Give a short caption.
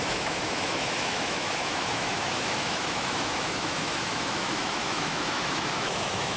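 Whitewater pouring over a rocky drop in a river rapid: a loud, steady rush of falling and churning water.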